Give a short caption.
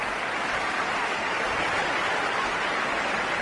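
Crowd applauding, a steady clapping that swells in and holds.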